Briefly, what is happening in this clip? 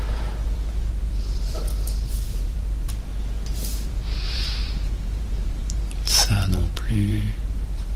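Scattered clicks from computer input, with soft mumbled words in between over a steady low hum.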